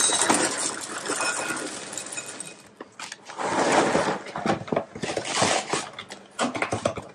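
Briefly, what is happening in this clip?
A cardboard cereal box is opened with a few short rustles and knocks.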